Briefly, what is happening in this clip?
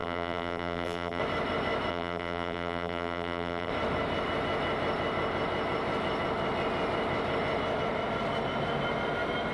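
Class 66 diesel locomotive's two-stroke EMD V12 engine running steadily at idle.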